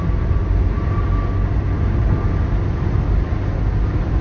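Car driving at highway speed, heard from inside the cabin: a steady low rumble of tyres on the road and engine.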